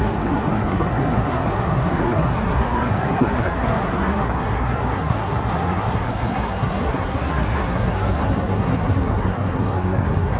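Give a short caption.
Outdoor street ambience of traffic noise with a steady engine hum.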